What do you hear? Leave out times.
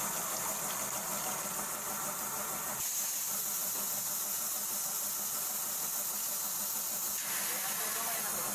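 PVC pipe socketing machine running with a steady hum, while cooling water hisses from its coolant nozzles onto the pipe on the forming mandrel. The tone of the hum and hiss shifts abruptly a few times.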